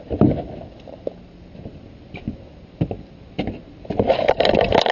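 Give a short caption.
Dense rustling and crunching of a dog running through dry leaves and brush, heard close up from a camera strapped to the dog, with constant knocking and jostling.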